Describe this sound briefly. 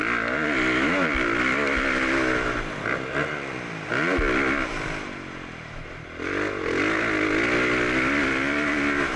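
Motocross bike engine heard close up from an onboard camera during a race lap, revving up hard and easing off again and again. Three sharp knocks come at intervals.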